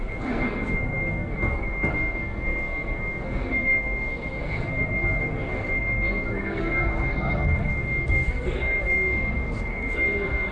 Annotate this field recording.
Construction workers are arranged exhibition, Standing on the third floor hall museum, The museum exhibition is arranged, Binaural recording, Zoom H6+ Soundman OKM II